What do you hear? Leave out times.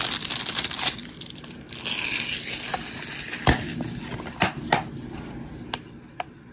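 Cellophane shrink wrap being torn and crinkled off a plastic DVD case.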